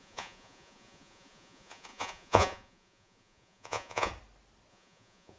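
A worn-out, shredded Adidas Neo sneaker being crushed and handled: short scrapes and crunches in three clusters, the loudest about two seconds in.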